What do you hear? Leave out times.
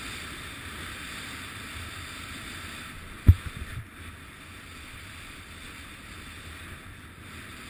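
Skis hissing steadily through powder snow, with wind on the microphone.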